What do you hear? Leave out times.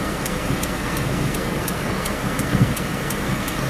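Inside a car driving slowly on a rain-soaked road: steady engine and tyre noise on the wet surface.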